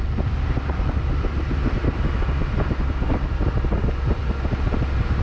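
A car driving on a snow-covered road: a steady low rumble of road and engine noise, with wind buffeting the microphone throughout.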